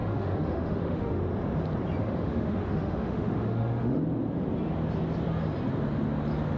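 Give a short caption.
Steady city traffic noise from cars on the boulevard.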